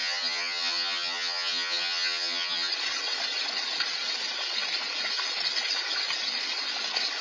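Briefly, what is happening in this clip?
Water steadily splashing into a small backyard garden pond from its outlet or fountain, picked up by a security camera's microphone.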